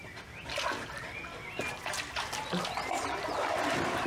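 Belgian Malinois dipping its muzzle into pool water: irregular lapping and small splashes, a few each second.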